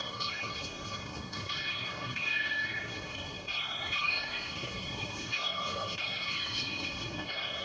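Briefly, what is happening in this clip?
Steam locomotives moving slowly past: steam hissing over the running gear.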